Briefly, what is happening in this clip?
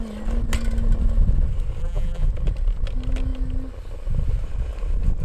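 A spoon stirring and clicking against the aluminium pot of a Trangia Storm Cooker, over a steady low rumble.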